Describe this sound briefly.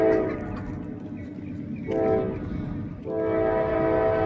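Norfolk Southern diesel locomotive's air horn sounding the grade-crossing signal.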